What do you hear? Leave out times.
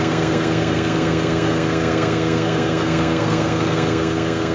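DK2 Power OPC506 wood chipper running steadily at speed, its Kohler single-cylinder engine driving the chipper drum.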